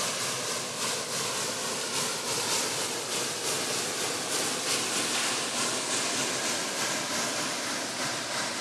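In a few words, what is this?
steam locomotive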